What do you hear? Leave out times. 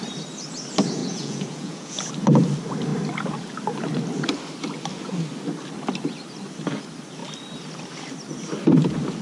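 A canoe being paddled and manoeuvred.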